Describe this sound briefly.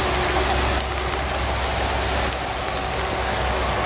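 Steady rain falling on forest leaves and grass, an even hiss with no let-up.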